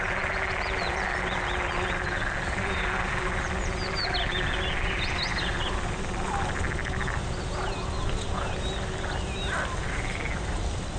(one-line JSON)
{"title": "Linum, Fehrbellin, Allemagne - Frog Chorus", "date": "2022-04-19 12:30:00", "description": "Frog chorus recorded along ponds at Linum, Brandeburg (the \"Stork village\")\nZoom H5 + Audio Technica BP4025", "latitude": "52.77", "longitude": "12.88", "altitude": "33", "timezone": "Europe/Berlin"}